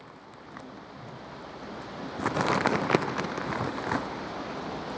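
Plastic bag of wood chips crinkling as the chips rattle and shift inside it while the bag is handled and rummaged through, with the densest crackling from about two and a half to four seconds in.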